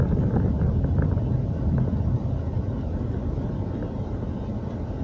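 Steady low rumble of a car's engine and tyres on a wet road, heard from inside the cabin, gradually getting quieter.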